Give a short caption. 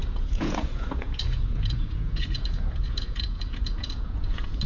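Scattered light metallic clinks and jingles of small metal gear being handled and knocked together, over a steady low rumble.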